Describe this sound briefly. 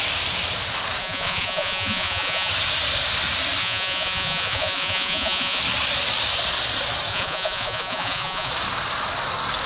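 HO scale PlayArt Shinkansen Type Zero model bullet train running on the layout track, a steady hissing whir of its motor and wheels on the rails.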